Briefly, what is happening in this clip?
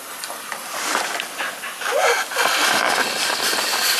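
Young puppy eating wet canned food from a stainless steel bowl: faint, scattered wet licking and chewing clicks.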